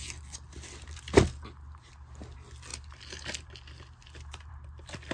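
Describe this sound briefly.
Shrink-wrapped VHS tapes being handled.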